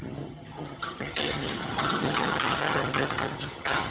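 Schindler elevator's sliding doors closing, the chain-driven door operator running with a rattle of small clicks and ending in a sharp knock near the end.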